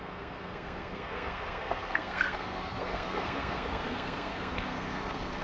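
Small waves breaking and washing up a sandy shore in a steady rush of surf.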